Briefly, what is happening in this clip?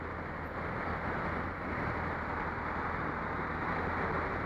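Steady road traffic at a wet junction: engines and tyre noise on wet tarmac under a constant low hum, heard dull and muffled through a helmet camera's housing.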